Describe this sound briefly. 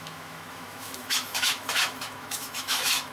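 Spaghetti with bacon and onion sizzling as it is stir-fried in a frying pan, tossed with tongs that click and scrape against the pan in several short clusters.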